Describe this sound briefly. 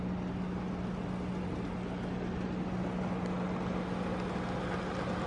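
Wesumat car wash's rotating brush scrubbing the car while water sprays on it, heard from inside the cabin as a steady hiss. A constant low hum runs underneath.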